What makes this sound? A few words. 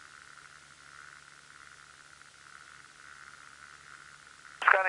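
radio voice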